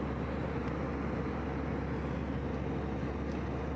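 Steady airliner cabin noise in flight: turbofan engines and rushing air heard from inside the cabin, with a low constant hum underneath.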